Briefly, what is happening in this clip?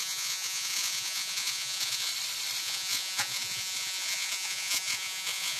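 Lego Technic 8258 crane truck's small electric motor and its modified, lower-ratio gear train whirring steadily as the crane arm moves.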